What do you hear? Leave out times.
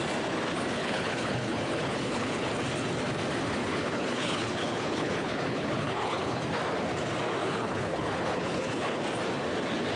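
Double-stack intermodal freight train's container cars rolling past close by: a steady, loud noise of steel wheels on the rails, with scattered clicks.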